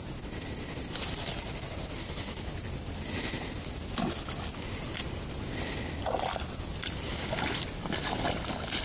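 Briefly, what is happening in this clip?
Insects shrilling steadily in one high band.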